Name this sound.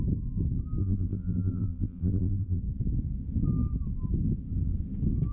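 birds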